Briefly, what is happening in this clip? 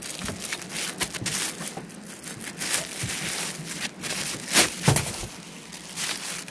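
Hands working plastic sheeting around a metal chimney pipe on a sheet-metal roof: crinkling and rubbing.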